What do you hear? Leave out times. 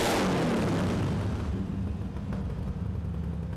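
A 2012 Harley-Davidson Sportster 1200 Nightster's 1200cc air-cooled V-twin idling through its factory exhaust, which the dealer thinks has probably had its baffles taken out.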